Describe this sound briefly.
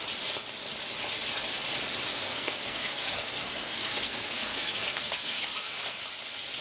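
Fish deep-frying in hot oil in a wok: a steady, loud sizzle that dips and swells a couple of times.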